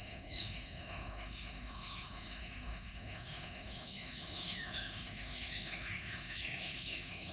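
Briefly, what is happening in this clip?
A steady high-pitched drone of insects.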